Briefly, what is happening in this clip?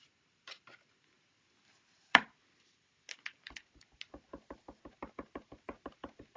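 Hard plastic clicks and knocks as a stamp case and ink pad are handled and opened.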